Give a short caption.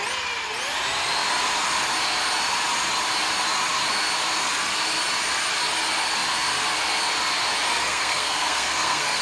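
Milwaukee rotary buffer with a wool pad cutting compound on car paint to remove sanding scratches. It spins up with a rising whine, runs steadily.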